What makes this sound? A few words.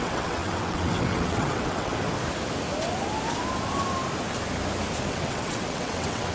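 floodwater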